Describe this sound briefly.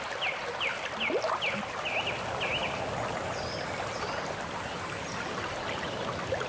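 Soft ambience of still water, a gentle trickling hiss.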